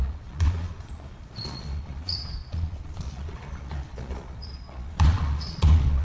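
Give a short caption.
Basketball dribbled on a hardwood gym floor, echoing in the large hall.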